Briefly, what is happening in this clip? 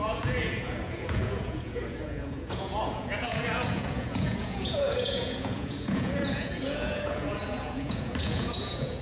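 A basketball bouncing on a hardwood gym floor with sneakers squeaking, during a game, amid indistinct voices of players and spectators, all echoing in the large gym.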